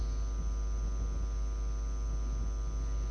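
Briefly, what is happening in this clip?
Steady electrical mains hum and buzz in the recording.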